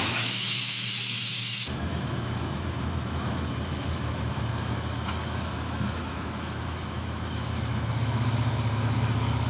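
A steady hiss over a low hum for about two seconds, cut off abruptly. Then the steady low drone of heavy diesel engines as a large mining wheel loader dumps a bucket into a haul truck, the engine note swelling louder over the last couple of seconds.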